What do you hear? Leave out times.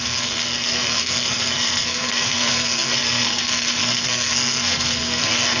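Electric arc welder laying a continuous weld: a steady crackling hiss over a low, even hum, as the engine-mount bracket is welded onto the go-kart's engine plate.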